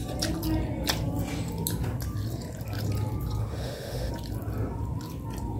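Close-up wet chewing of steamed vegetable momos (dumplings), with frequent short mouth clicks and lip smacks, thickest in the first couple of seconds.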